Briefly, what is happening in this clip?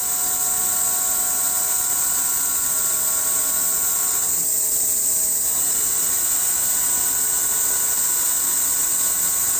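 Dijet QM MAX G2 high-feed face mill with seven double-sided inserts cutting 316L stainless steel on a vertical machining centre at 760 rpm: a steady cutting whine under a high hiss.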